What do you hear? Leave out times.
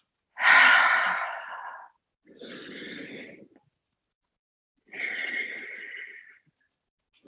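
A woman breathing audibly while moving through a lunge.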